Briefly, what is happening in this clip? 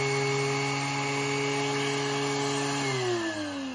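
DeWalt DW735 thickness planer, a 15-amp motor driving a three-knife cutterhead, running with a steady whine as a board is fed through.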